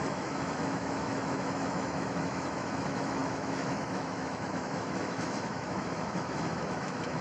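Steady road noise of a car driving through a road tunnel, heard from inside the cabin: engine and tyre noise with a low hum that fades about halfway through.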